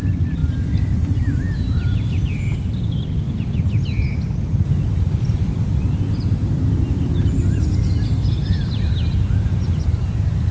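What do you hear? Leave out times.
Outdoor ambience: a steady low rumble with many small birds chirping over it.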